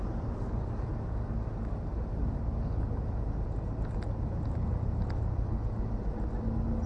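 Steady outdoor roadside background noise with a low rumble, with a few faint ticks through it.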